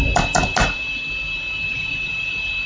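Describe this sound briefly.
Computer keyboard keystrokes.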